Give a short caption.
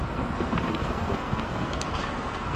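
Wind buffeting the camera microphone, a steady rushing with a few short knocks from the camera being handled.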